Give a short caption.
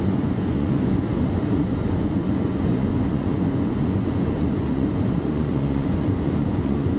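Steady cabin noise of an Airbus A319-112 in flight, heard from a window seat over the wing: airflow and the hum of its CFM56 engines.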